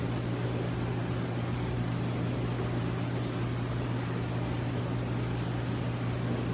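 Aquarium pump running with a steady low hum, over a constant wash of trickling water.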